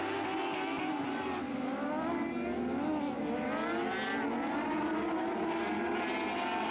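Pack of dwarf race cars running together, their high-revving motorcycle engines making several overlapping notes. The notes dip and climb around the middle as the cars go through a turn.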